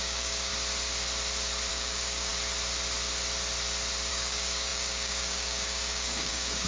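Steady hiss and low electrical hum of the microphone and sound system, with no speech, and one faint brief sound about six and a half seconds in.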